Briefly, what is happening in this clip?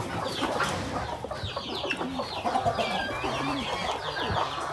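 A flock of chickens, hens and roosters, clucking continuously as they feed together at a trough of wet mash.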